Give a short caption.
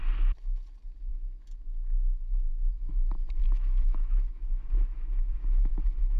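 Mountain bike riding downhill over rough ground: wind rushing and rumbling on the microphone, with many sharp clattering knocks from the bike over the terrain.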